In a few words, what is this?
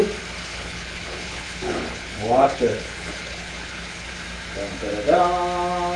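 toy train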